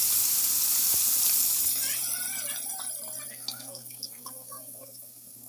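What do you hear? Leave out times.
Marinated fish pieces deep-frying in very hot oil in a kadai: a dense sizzle with scattered pops, the oil hot enough for the fish to fry golden.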